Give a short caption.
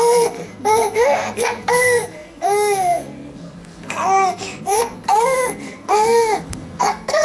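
Baby laughing in repeated bursts of giggles, with babbling and a few high squeals between.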